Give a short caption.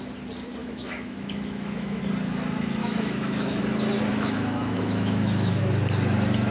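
Small birds chirping over and over in short, falling notes.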